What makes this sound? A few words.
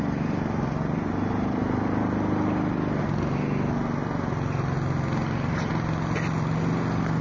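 mechanical hum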